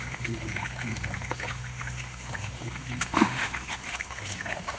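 Water trickling steadily from a small tube-well pipe into a muddy puddle, a faint, even splash. The groundwater rises mixed with natural gas, which is burning at the pipe's mouth. A single short knock sounds about three seconds in.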